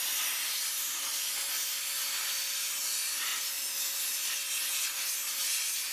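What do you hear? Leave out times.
Compressed-air blow gun hissing steadily as it blows a handheld refractometer dry.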